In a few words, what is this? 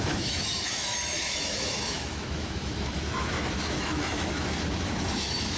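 freight train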